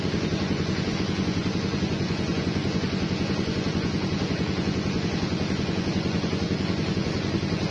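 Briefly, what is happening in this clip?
Engine-driven rice threshing machine running steadily, its engine firing in a fast, even beat.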